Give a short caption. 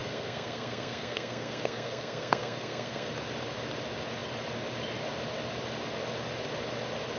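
Salt water in a bucket at a rolling boil, heated directly by AC passed between two metal electrodes drawing about 20 amps: a steady bubbling, hissing noise.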